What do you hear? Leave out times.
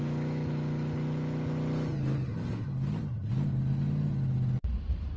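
Pickup truck engine revving hard and holding during a burnout, its pitch dipping and climbing a few times, with the rear tyre spinning and smoking.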